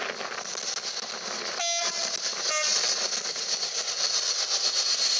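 Class 56 diesel locomotive sounding two short blasts on its two-tone horn about two seconds in, a higher note then a lower one, then passing close with its Ruston-Paxman V16 engine and the rumble of loaded timber wagons growing louder.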